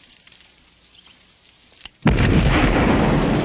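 Movie explosion: a short click about one and a half seconds in, then a sudden loud blast that keeps rumbling as it slowly dies down.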